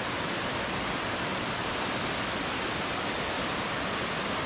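Steady rush of a fast-flowing river's water.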